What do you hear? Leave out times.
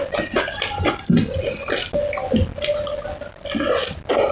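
Close-miked chewing of palak paneer, rice and lachha paratha eaten by hand: a quiet, irregular run of short wet clicks and mouth sounds.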